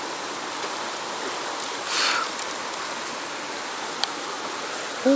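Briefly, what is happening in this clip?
Steady rush of a stream flowing through a rocky channel.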